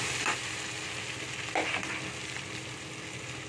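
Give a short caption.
Semolina halwa sizzling in ghee in a metal kadhai as it is stirred.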